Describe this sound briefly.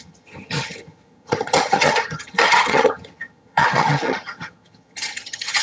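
Foil wrappers of Upper Deck hockey card packs crinkling and tearing open, with cards being shuffled, in quick irregular crackles and rustles.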